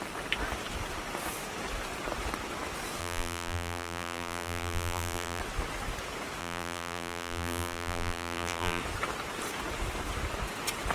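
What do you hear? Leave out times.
Steady, even hiss of background noise, with a few faint ticks and taps from eating by hand.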